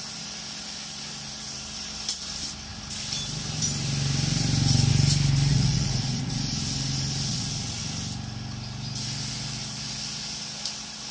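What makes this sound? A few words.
spray gun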